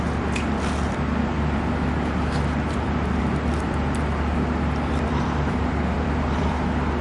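Steady low hum and rumble of background noise, with a few faint clicks.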